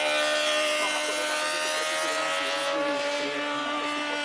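Classic Suzuki racing motorcycle engine held at high revs, its pitch rising slowly and steadily as the bike accelerates.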